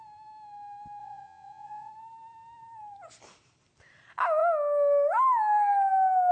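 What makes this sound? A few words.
dog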